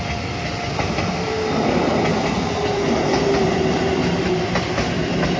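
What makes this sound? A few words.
train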